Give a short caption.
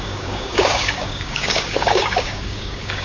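A hooked smallmouth bass thrashing and splashing at the surface close to the bank, in several short scattered bursts, over a steady low background rumble.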